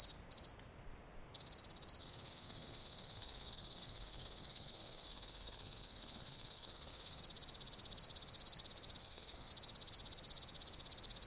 river warbler, Meeksi
river warbler up close